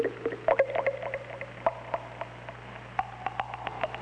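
A liquid bubbling and popping: irregular clicks and short pitched pops, with a brief held tone near the end.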